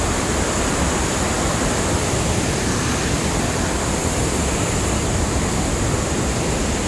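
Steady rushing of a large waterfall close by, its water cascading down rocky drops.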